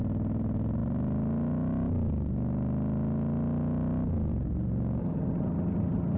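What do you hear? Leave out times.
Triumph Scrambler 1200 XC's 1200 cc parallel-twin engine, heard from the rider's seat. It runs in traffic and rolls off to a stop.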